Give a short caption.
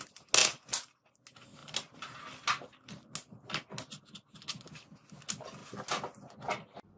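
Irregular clicks and knocks of small plastic, rubber and brass handle parts being handled and fitted together on a workbench.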